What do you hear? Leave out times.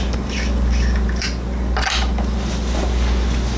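A metal gas regulator and its vent fitting being handled on a workbench: scattered light clicks and clinks.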